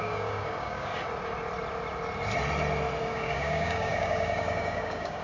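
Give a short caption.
Pro-charged (supercharged) 5.3-litre V8 of a 2000 Chevrolet Silverado idling.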